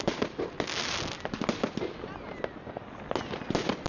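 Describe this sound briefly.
Fireworks and firecrackers going off all around in a rapid, irregular string of sharp bangs and pops. Three spells of hissing crackle come through.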